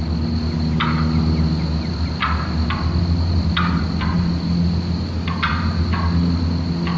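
Wild turkeys calling: about nine short, sharp calls at irregular intervals, over a steady high whine.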